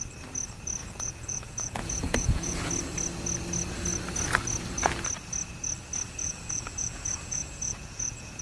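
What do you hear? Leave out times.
Night insects calling.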